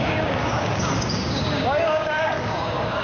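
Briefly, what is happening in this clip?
Basketball bouncing on a wooden court floor during play in a large indoor hall, the dribbles and bounces coming as repeated short knocks, mixed with players' voices.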